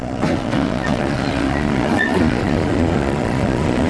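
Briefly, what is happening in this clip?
Covered sliding-wall freight wagons rolling slowly past at close range: a steady rumble of wheels on rail with a run of clicks and rattles.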